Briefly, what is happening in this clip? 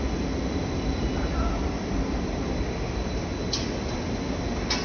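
Rubber profile extrusion and microwave vulcanization production line running.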